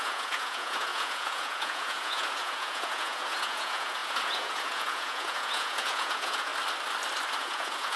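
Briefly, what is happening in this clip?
Steady rain pattering, a constant hiss dotted with fine ticks.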